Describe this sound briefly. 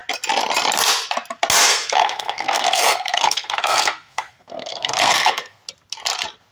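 Toy Chevrolet Camaro model creaking and crackling under the pressure of a bare foot as it is crushed, in irregular bursts of crunching with short pauses between them.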